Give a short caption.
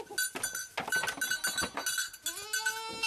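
A run of knocks and clatter as a goat's hooves leave a milking stand.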